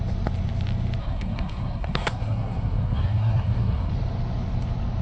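Car engine running, heard from inside the cabin as a steady low rumble with a faint steady hum, with a few small clicks and one sharper click about two seconds in.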